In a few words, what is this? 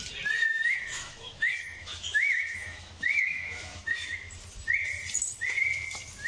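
dog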